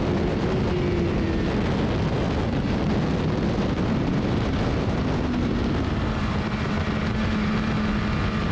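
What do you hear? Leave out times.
BMW S1000RR inline-four sport bike engine heard from the rider's seat under heavy wind rush. The note first falls.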